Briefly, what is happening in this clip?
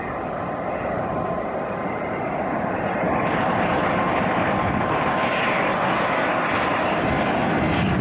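Jet airliners on final approach: a twin-engine jet's turbofans roar loudly as it passes, the engine tones sliding down in pitch.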